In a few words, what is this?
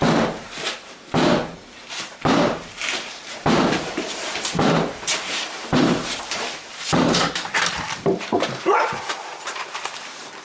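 dog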